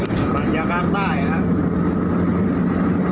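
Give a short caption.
Steady road and engine noise of a car travelling at highway speed, heard from inside the cabin.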